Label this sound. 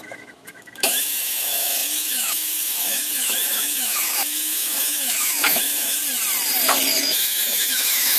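mitre saw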